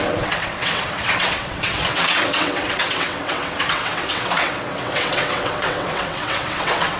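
Newspaper rustling and flapping in the airflow of an electric desk fan, in quick irregular crackles, over the fan's steady hum.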